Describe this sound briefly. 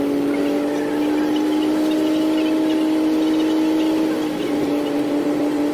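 Bus cruising at motorway speed, heard from inside the cabin: a steady engine and drivetrain drone carrying a whining hum that drifts slowly in pitch.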